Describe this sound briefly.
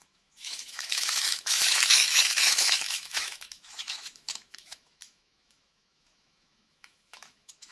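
Printed foil wrapper being torn and crinkled off a ball-shaped lollipop's plastic capsule, in two long crackly stretches. Scattered clicks and taps from the candy being handled come before and after.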